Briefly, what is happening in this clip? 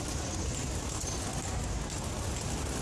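Steady outdoor background noise with a low rumble on the microphone and a few faint ticks.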